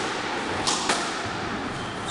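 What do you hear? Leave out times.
Squash rally: the ball's sharp cracks off the racket strings and the court walls at an irregular pace, with short high shoe squeaks on the wooden floor and some dull thuds.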